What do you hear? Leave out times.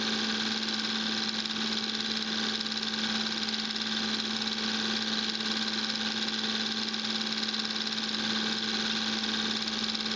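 Film projector running: a steady, unchanging motor hum and whir with no other sound.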